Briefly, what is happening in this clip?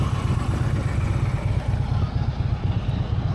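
Heavy, low rumbling rotor and engine noise of large military aircraft, the Marine One helicopter flight, running loud and steady.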